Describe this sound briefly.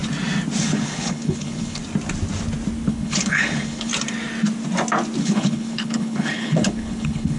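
Spanner tightening the stern gland's adjusting nuts on a narrowboat's propeller shaft: a string of irregular metallic clicks and ticks, over a steady low hum. The gland is being done up evenly to compress the newly fitted packing rope around the shaft.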